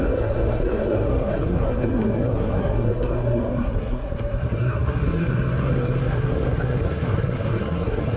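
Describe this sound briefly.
Kawasaki Versys 650's parallel-twin engine running on the move, over steady low wind and road rumble.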